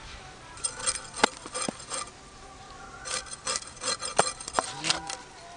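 Rasping scrapes and short knocks of ash-coated live koi fish being worked against the curved blade of a bonti, in a run of uneven strokes.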